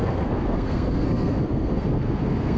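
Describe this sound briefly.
Wind rushing over the microphone of a moving electric motorcycle: a steady, loud rumble with a faint high whine that comes and goes.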